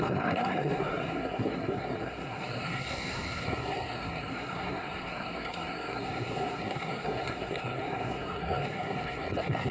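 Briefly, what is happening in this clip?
Scuba divers exhaling through their regulators, heard underwater.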